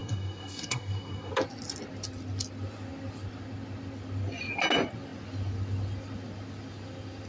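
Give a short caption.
Cordless impact wrench rattling off the axle-shaft flange nuts on a truck's rear hub, in short bursts with one longer run of rapid hammering. Metal clinks and knocks come from the loose nuts and tools, with a sharp loud knock later on.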